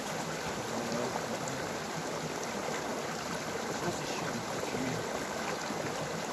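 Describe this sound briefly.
Mountain stream flowing, a steady even wash of water noise.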